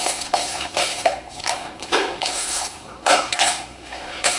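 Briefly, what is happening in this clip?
Metal utensil scraping and clinking against a stainless steel mixing bowl in quick, irregular strokes, stirring finely shredded cabbage into a thick cream-and-mayonnaise dressing.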